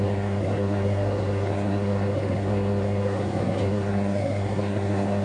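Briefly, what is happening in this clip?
A man urinating into a toilet.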